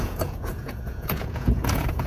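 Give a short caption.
Plastic sunroof trim pieces on a Lexus LS400 being pressed and snapped into place around the opening: a run of clicks and knocks with some scuffing.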